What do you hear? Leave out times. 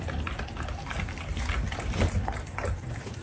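A dog eating from a plate, with faint quick irregular clicks and smacks of its mouth as it chews and licks up the food.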